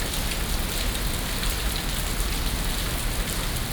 松山文創園區, Taipei City - Thunder
Rainy Day, Thunder
Taipei City, Taiwan, 9 September 2016, ~18:00